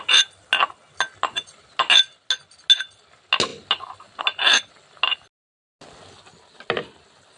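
A steel pestle clinking against a small steel mortar cup as the ground paste is knocked out into a clay pot. The sharp, irregular clinks come two or three a second and stop about five and a half seconds in, followed by one duller knock a second later.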